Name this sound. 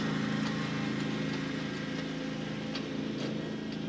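hand saw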